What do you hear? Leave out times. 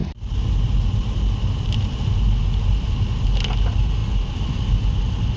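Car driving in heavy rain, heard from inside: a steady low rumble of road and wind noise.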